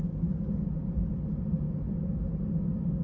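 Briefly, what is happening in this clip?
Steady low rumble and hum inside the cabin of an Airbus A320 on the ground after landing, from its engines and air-conditioning.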